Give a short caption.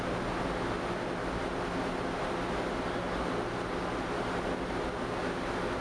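Jetmelter stack melter aluminum melting furnace running: a loud, steady rushing noise with a low hum underneath, unchanging throughout.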